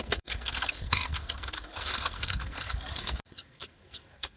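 A hand-held stone striking and crunching through a crust of ice over water, with ice chunks scraping and cracking, for about four seconds. Then the sound drops suddenly to a few soft clicks and rustles as a bunch of leeks is rubbed in the icy water.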